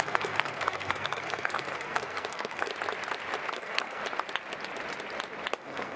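Stadium crowd applauding, a dense patter of clapping that thins out and stops about six seconds in.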